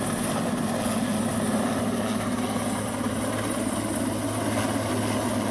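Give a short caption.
Helicopter hovering with an underslung load on a long line: a loud, steady rotor and turbine sound with a constant low hum.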